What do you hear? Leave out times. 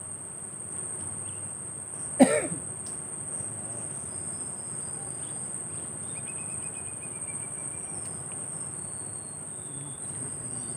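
Steady high-pitched buzz of insects, with a few faint short chirps.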